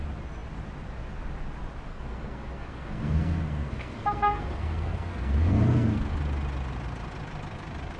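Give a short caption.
City street traffic: several cars accelerating past, each a low engine surge that rises and fades.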